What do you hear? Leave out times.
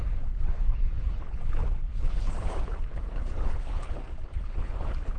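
Small waves lapping and washing on a gravel lakeshore, with wind rumbling on the microphone.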